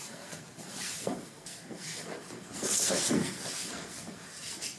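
Boxing sparring: feet shuffling on the ring mat and scattered soft knocks of gloves, with one louder thud about three seconds in.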